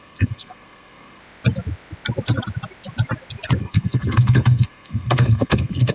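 Typing on a computer keyboard: a few scattered clicks, then a quick, steady run of keystrokes from about one and a half seconds in.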